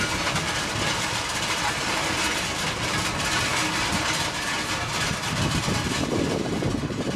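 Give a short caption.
A railroad ballast regulator, a track maintenance machine, running steadily as it creeps along the track, with its diesel engine working under a loud, even mechanical noise.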